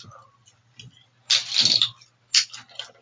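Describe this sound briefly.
Close-up eating sounds: irregular clicks and scrapes of chopsticks and fingers against scallop shells.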